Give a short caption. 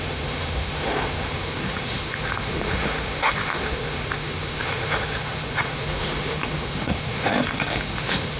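Steady high-pitched chorus of night insects, with a few sharp clicks late on.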